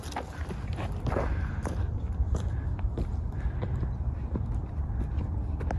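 Footsteps on a dry, rocky creek bed of limestone and gravel, irregular steps over a low steady rumble, with one sharper knock near the end.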